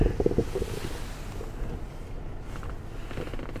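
Rustling and rubbing handling noise from a handheld phone camera being moved about inside a car cabin, densest in the first second, then a quiet steady hiss with a few faint ticks.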